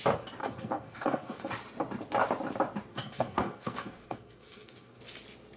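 A quick run of knocks and clatters as containers are moved about out of sight and a plastic jar of oats is fetched, dying down about four seconds in.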